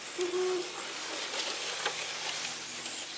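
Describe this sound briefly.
Electric RC racing cars running laps on an asphalt track: their motors whine, rising and falling as they pass, with tyre hiss and scattered clicks.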